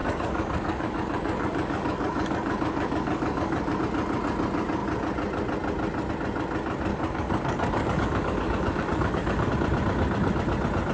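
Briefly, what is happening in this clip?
John Deere 730 Diesel tractor's two-cylinder diesel engine running with a fast, even, noisy firing beat, heard from the operator's seat.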